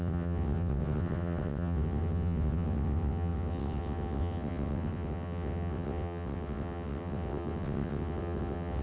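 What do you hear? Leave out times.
Engine and road noise inside a moving city bus: a steady low drone whose engine note rises and falls as the bus pulls through traffic.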